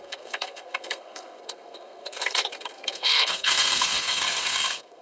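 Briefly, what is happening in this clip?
Metal chain rattling and clinking as a chain hoist and lifting chain are handled to rig and raise a steel plate, with scraping and knocks.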